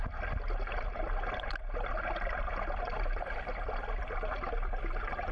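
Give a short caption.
Underwater pool audio: a steady muffled churn and bubbling of water stirred by a swimmer's kicks and strokes, with a few sharp clicks.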